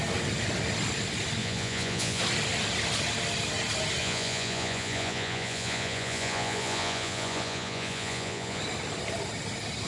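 Steady machinery hum and hiss with a faint steady whine, the running background noise of a heavy industrial hall.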